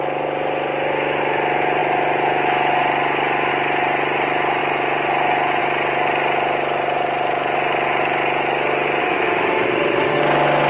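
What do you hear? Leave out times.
Gas-engine balloon inflator fan running steadily.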